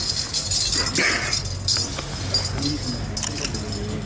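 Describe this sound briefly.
Metal medals on ribbons chinking against one another as they are handled, in short scattered jingles, over faint murmured voices.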